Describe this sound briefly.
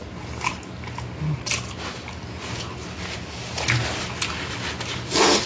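Close-up chewing of a mouthful of hot dog topped with crunchy shoestring potato sticks.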